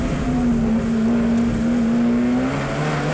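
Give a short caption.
Ferrari F430 GT race car's V8 engine heard from inside the car.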